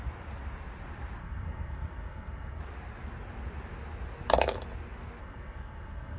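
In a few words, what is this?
ratchet wrench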